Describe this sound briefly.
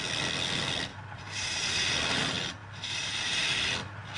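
A handful of wood shavings rubbed against a spinning workpiece on a wood lathe, burnishing the freshly turned surface.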